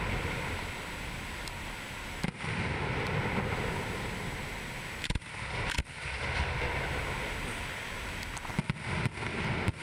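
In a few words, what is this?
fireworks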